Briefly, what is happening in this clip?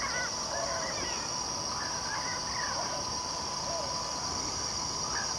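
Insects droning steadily at a high pitch, with a thinner, lower steady tone beneath, and many short bird chirps and calls scattered throughout.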